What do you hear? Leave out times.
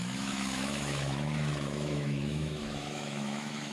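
John Deere 5310 tractor's diesel engine working hard under heavy load as it drags a disc harrow, with black smoke pouring from the exhaust.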